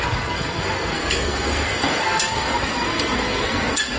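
Three sharp metallic clinks, roughly a second apart, from a socket wrench and steel fork parts as the front fork of a 1976 Kinetic Luna moped is unbolted and taken off, over a steady low background rumble.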